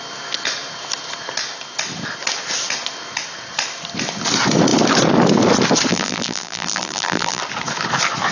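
Footsteps on a dry dirt and leaf-litter trail, about two crisp steps a second. About three and a half seconds in comes a louder stretch of rustling and crunching for about two seconds as the walker moves through brush, and steps follow after it.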